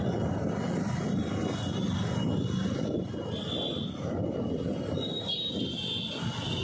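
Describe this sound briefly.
Several motorcycles riding along together, their engines running under a steady low rumble of wind on the microphone from the moving bike; short high-pitched tones come and go over it.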